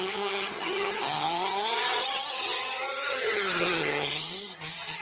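Small two-stroke engine of a radio-controlled off-road car revving up and down as it drives the track, its pitch rising and falling again and again.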